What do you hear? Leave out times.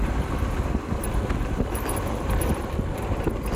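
Motorcycle engine running on the move, with wind buffeting the microphone.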